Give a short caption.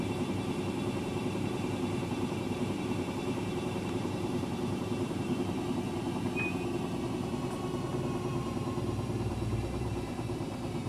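Daewoo DWD-FT1013 front-loading washing machine spinning at 600 rpm with an unbalanced load: a steady motor hum and low rumble.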